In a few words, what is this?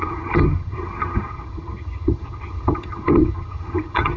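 aircraft handling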